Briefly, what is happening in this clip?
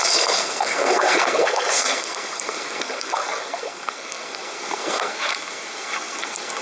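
An inflatable canoe scraping and rustling as it is dragged over dry grass.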